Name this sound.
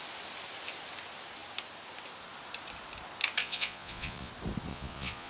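pliers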